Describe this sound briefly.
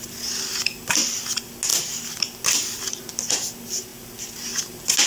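Neapolitan playing cards being dealt one by one onto a cloth-covered table: a string of faint, irregular card snaps and taps over a steady low hum.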